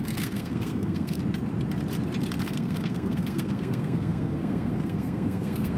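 Steady low rumble of an Airbus A380 airliner cabin in cruise, with scattered light clicks and rustles of handling; the paper menu is picked up near the end.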